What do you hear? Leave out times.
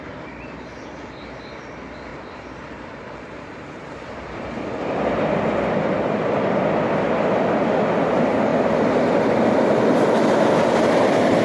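Passenger train crossing a steel truss bridge.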